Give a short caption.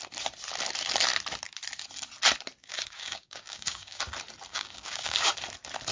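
Foil wrapper of a 2019 Diamond Kings baseball card pack being torn open by hand and peeled off the cards.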